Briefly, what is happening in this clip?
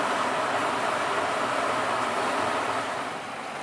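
Scania K230UB double-deck bus's diesel engine idling steadily.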